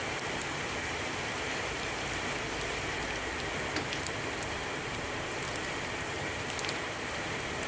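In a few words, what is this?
frying oil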